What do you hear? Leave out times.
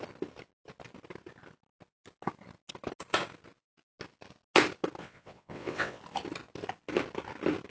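Two people biting into and chewing crisp raw apples, heard close up: irregular crunches and chewing, loudest in a few clusters of bites.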